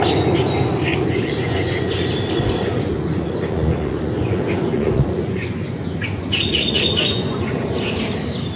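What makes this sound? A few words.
birds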